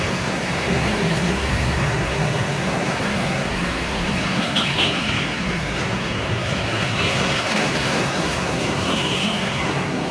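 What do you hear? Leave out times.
Steady hiss of monsoon rain and of traffic on the wet streets.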